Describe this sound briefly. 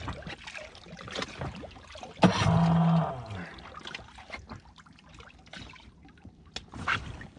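Tohatsu 9.8 hp four-stroke outboard failing to restart. There are three goes on its electric starter.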